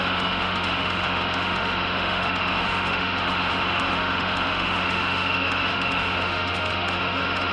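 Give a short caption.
Radio-controlled scale helicopter running at a steady rotor speed: an even drone of motor and rotor blades holding one pitch throughout.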